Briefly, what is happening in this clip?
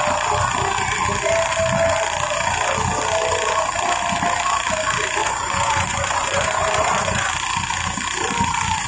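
Several small battery-powered toy fans running together: a steady whir of little motors and spinning plastic blades, with a thin whine that comes and goes.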